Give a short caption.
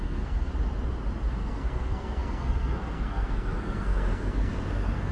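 City street traffic: a steady low rumble of vehicles.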